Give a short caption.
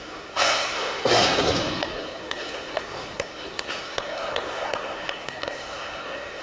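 Ice hockey play sounds at the net: a scraping rush.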